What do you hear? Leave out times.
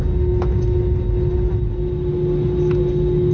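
Cabin noise of an Airbus A320neo slowing on the runway after landing: a steady low rumble with a steady whine over it that sinks slightly in pitch.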